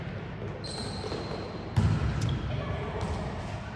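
A volleyball impact about two seconds in, a single sharp smack that echoes through a large sports hall, over the steady background noise of the hall.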